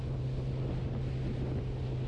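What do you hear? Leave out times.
Motorboat running at speed on open sea: a steady engine drone under heavy wind noise on the microphone and the rush of wake and spray.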